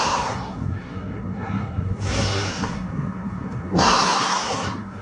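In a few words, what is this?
breathing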